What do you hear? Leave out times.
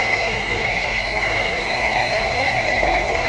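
SMRT C151B metro train running through a tunnel, heard from inside the carriage: rumbling wheel and tunnel noise under a steady high electric whine from the traction equipment, with a lower tone that rises slightly in pitch as the whole sound slowly gets louder.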